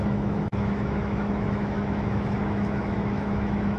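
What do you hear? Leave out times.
A steady low hum over constant hiss, unchanging throughout.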